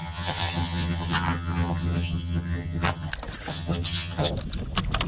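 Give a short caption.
Wind rumbling on the microphone throughout.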